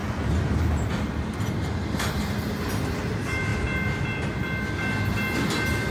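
Double-stack intermodal well cars rolling past: a steady rumble of steel wheels on rail. About halfway through, a steady high-pitched ringing of several tones joins in and keeps going.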